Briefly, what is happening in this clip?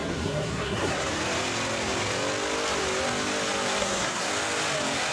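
Lifted Chevrolet pickup truck's engine revving hard while the truck churns through deep mud, its pitch rising and falling over and over.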